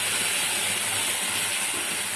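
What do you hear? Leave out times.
Wet ground masala paste of onion, tomato, green chilli, garlic and ginger hitting hot oil in a steel kadai, setting off a loud sizzling hiss.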